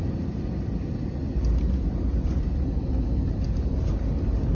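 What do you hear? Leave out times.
Airliner cabin noise during landing.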